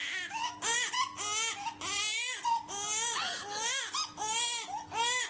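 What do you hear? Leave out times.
A newborn baby crying in short, repeated rising-and-falling wails, the first cries after a birth.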